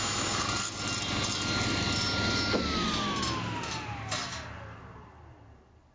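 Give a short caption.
Tablesaw switched on and running with a steady whine.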